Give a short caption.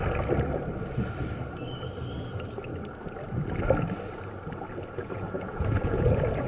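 Underwater sound of a scuba diver's regulator breathing.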